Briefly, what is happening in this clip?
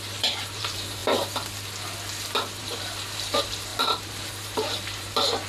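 Garlic, shallots, ginger and chilli sizzling in hot oil in a wok.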